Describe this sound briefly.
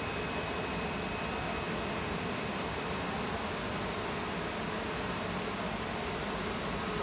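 Trailer-mounted shopping-basket washing machine running: a steady machine noise with a rushing, water-like hiss.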